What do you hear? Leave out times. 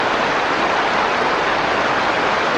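Creek water flowing in a steady, even rush that doesn't change.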